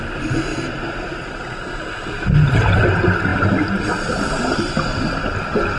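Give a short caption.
Underwater scuba diving sound, muffled through the camera's waterproof housing: divers' regulator breathing and exhaled bubbles.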